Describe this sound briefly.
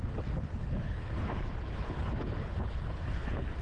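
Wind rushing over the microphone of a rider moving through city traffic, with steady road and traffic noise underneath.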